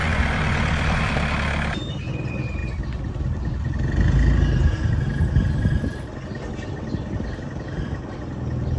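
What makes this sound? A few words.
tractor engine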